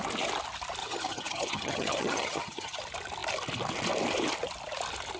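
Water splashing and sloshing continuously as a plastic toy is swished back and forth by hand in shallow muddy water to wash off the mud.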